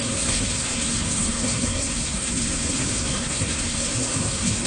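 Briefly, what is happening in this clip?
Kitchen faucet's pull-down sprayer running steadily, its spray pouring through a small mesh strainer and splashing into a stainless steel sink.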